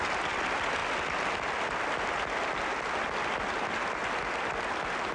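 Audience applauding, a steady round of clapping that holds at full strength throughout.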